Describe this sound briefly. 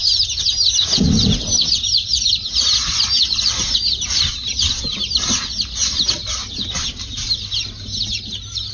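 A large batch of newly shipped baby chicks peeping nonstop from their cardboard shipping boxes, many short high calls overlapping.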